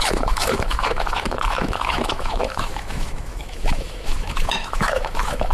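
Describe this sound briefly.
A golden retriever chewing and crunching food, cucumber among it, in a loud, close, continuous run of crisp crunches, with a couple of brief lulls between mouthfuls.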